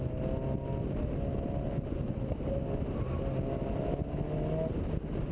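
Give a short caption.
Turbocharged Honda D16 four-cylinder engine running hard on track, its revs climbing and dropping back again and again with gearchanges and lifts, over heavy wind and road noise. Tyres squeal at times through the corners.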